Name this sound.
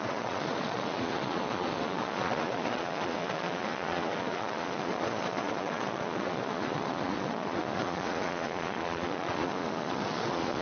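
ocean waves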